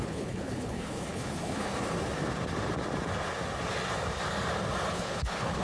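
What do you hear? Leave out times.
Heavy surf pounding a beach, with wind buffeting the microphone into a steady low rumble.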